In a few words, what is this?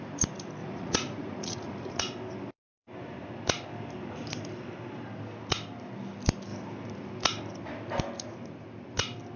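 pen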